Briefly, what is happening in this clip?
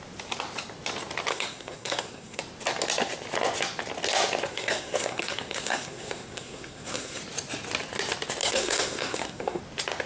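A large sheet of thin kami origami paper rustling and crinkling in the hands as it is folded and collapsed into shape. It comes as irregular crackles with short pauses between them.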